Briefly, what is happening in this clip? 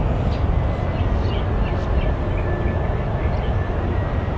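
Steady distant rumble of an Airbus A350 jet airliner's engines on final approach, with birds chirping over it.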